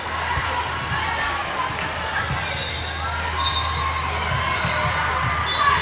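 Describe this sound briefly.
Busy volleyball hall ambience: volleyballs being struck and bouncing on the hardwood floor, short high squeaks of court shoes, and background chatter of players and spectators.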